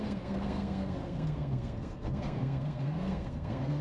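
Rally car engine heard from inside the cockpit, with its revs dropping as the car slows for a tight corner. The revs stay low with one brief pick-up, then start rising again near the end as it accelerates away, over steady road and gravel noise.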